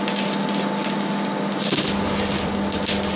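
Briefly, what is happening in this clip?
Oil crackling and spitting in a hot black steel pan on an electric hob.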